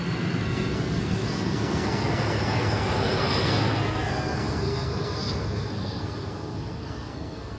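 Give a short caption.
Amtrak passenger train passing.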